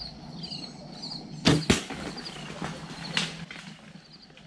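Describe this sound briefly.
Compound bow shot.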